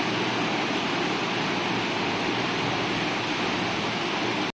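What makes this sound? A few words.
background noise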